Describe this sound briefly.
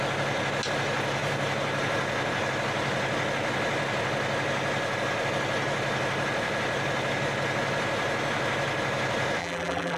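Semi truck's engine idling, a steady hum heard from inside the sleeper cab. A few small clicks and some light rustling come from items being handled.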